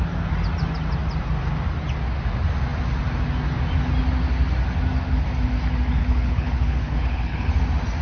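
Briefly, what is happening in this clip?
Outdoor park ambience dominated by a steady low engine hum.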